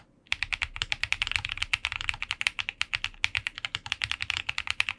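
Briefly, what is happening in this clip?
Fast typing on a Mode65 mechanical keyboard with Krytox 205g0-lubed Drop Invyr Holy Panda tactile switches, a POM plate and GMK keycaps.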